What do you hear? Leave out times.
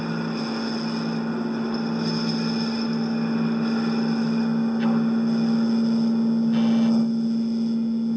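A steady droning hum with a thin high whine above it and a hiss, broken by a few sharp clicks.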